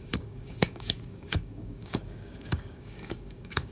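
Magic: The Gathering cards being dealt one at a time onto sorting piles on a playmat, each card landing with a short sharp tick, about two a second.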